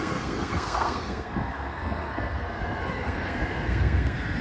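Steady running noise of a large vehicle passing along the street, with the low rumble growing louder near the end.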